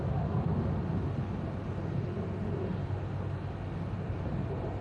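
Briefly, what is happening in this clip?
A steady low engine drone with a constant hum, fading slightly over the stretch.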